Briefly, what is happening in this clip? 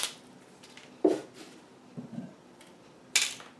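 Celery stalks snapped by hand and the pieces dropped into plastic blender jars.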